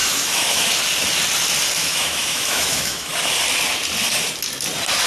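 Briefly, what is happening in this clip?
Loose black firework granules hissing and rustling as hands sweep them back and forth across a tray of paper tubes, swelling and easing with each stroke.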